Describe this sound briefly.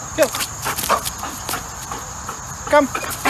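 A Belgian Malinois makes short vocal sounds several times while working for a ball toy, between spoken obedience commands.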